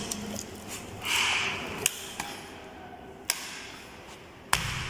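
Plastic double socket faceplate being handled and pressed onto its wall box: scattered sharp plastic clicks and taps, a short rustle about a second in, and a heavier thump near the end.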